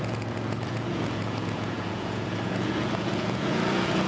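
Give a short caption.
Several quad bike (ATV) engines running as the quads ride past one after another on a dirt trail. The engine note swells and rises as each one approaches and eases off as it moves away.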